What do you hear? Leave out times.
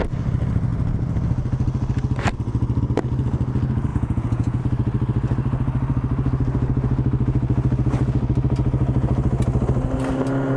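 Motorcycle engine running under way.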